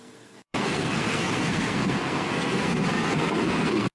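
A steady rushing noise, like surf, starts about three-quarters of a second in, swells slightly, and cuts off abruptly at the end.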